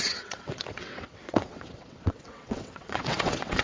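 Footsteps close to the microphone on a forest floor of dry conifer needles and twigs, with small twigs crackling and snapping underfoot in uneven steps, busiest near the end.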